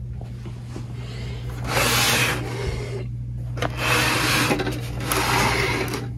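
A hand rubbing and sliding over the plastic casing of an HP LaserJet 1022 laser printer, three rough rustling bursts of about a second each, over a steady low hum.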